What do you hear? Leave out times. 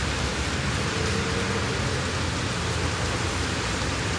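Heavy rain pouring onto a paved street and parked cars, a steady dense hiss of drops.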